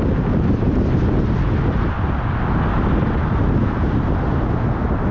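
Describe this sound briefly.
Steady road and wind noise from a car cruising at highway speed: a low, even rumble with wind buffeting the microphone.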